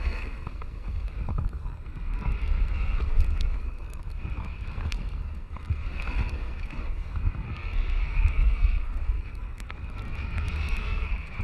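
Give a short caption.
Wind buffeting an action camera's microphone while snowboarding downhill, a deep rumble that swells and eases, over the steady hiss of a snowboard sliding and carving through powder snow.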